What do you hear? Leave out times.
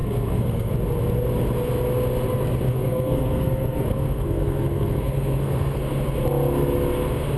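Renault Mégane RS's turbocharged four-cylinder engine under load at track speed, heard from inside the cabin over steady tyre and wind noise.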